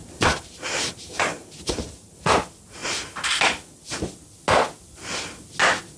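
Hands patting the knees in turn, keeping a steady beat of about two soft pats a second that alternate stronger and weaker.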